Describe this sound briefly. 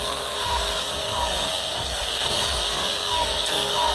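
Electric pump of a battery-powered knapsack sprayer humming steadily as it sprays a fine mist.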